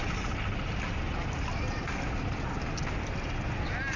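Water lapping and gurgling against the side of a small fishing boat over a steady low rumble, with a few faint knocks about halfway through and near the end.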